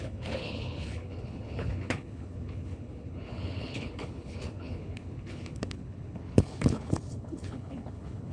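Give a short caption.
Handling noise: scattered knocks and clicks as the phone is picked up and moved around a kitchen counter.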